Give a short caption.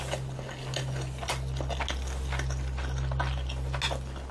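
Close-miked chewing of chewy rice cakes and ramen noodles in spicy sauce.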